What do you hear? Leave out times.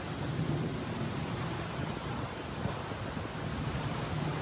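Heavy rain falling hard in a storm.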